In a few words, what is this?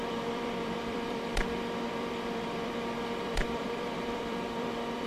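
RF meter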